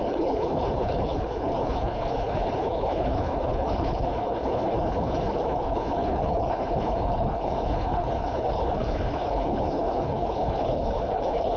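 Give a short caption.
Passenger train running along the line, heard from a coach window: a steady, even rumble of the wheels on the rails.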